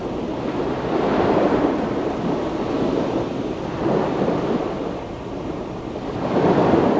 Località Baratti, Piombino LI, Italia - Waves of Tyrrhenian sea
Waves rolling onto beach. recorded during the night on the beach of Baratti, using a Tascam DR-70 with its internal microphones.
TOS, Italia, 10 August 2019, ~03:00